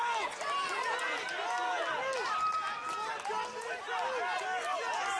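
Many voices at once, spectators shouting and calling out over one another, with no single voice standing out.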